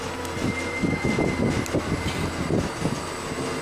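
Otis traction elevator car in motion: a steady low hum with a thin high whine that comes in about a second in and holds, and irregular low knocks and rumbles in the car.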